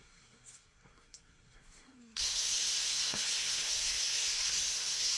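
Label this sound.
pressure cooker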